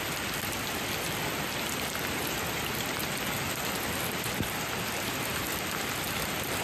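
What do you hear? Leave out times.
Steady rain falling under a rainforest canopy: an even hiss of rain with scattered single drips, a few of them louder than the rest.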